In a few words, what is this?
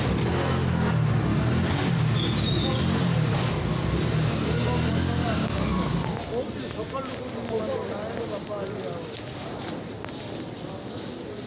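voices and engine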